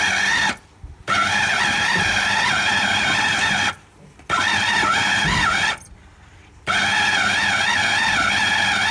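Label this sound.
blender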